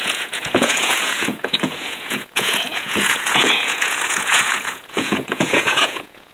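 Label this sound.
pad wrapper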